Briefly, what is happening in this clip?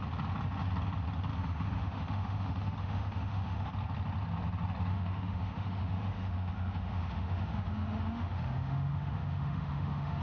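Diesel pickup truck engine running steadily.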